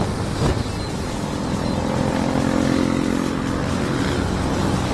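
Small single-cylinder motorcycle engine, a Yamaha Vega Force i 115cc, running at a steady cruise, heard under heavy wind rumble on the microphone.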